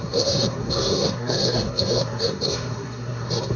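Stylus nib scratching across a Galaxy Tab S7+ screen while writing by hand: a quick run of short, faint scratchy strokes, a pause, then two last strokes near the end.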